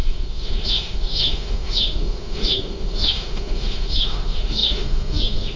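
A bird calling a repeated series of short, high chirps that slide downward, about two a second, over a steady low rumble.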